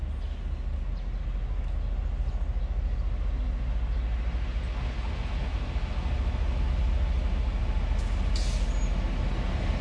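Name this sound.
diesel locomotive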